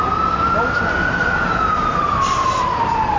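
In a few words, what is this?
siren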